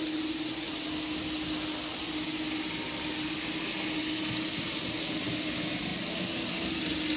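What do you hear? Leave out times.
Model railroad train running on the layout.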